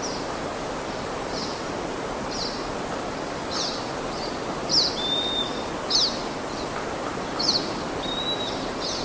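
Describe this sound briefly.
Small birds chirping outdoors.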